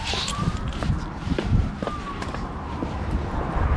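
A faint siren wailing, slowly rising and then falling in pitch, over a low rumble, with a few sharp clicks.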